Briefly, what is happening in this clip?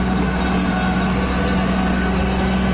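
Mahindra 1626 compact tractor's three-cylinder diesel engine idling with a few light knocks.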